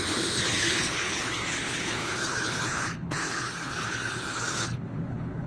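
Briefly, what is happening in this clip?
Polti Cimex Eradicator steam nozzle blowing superheated dry steam in a loud, steady hiss.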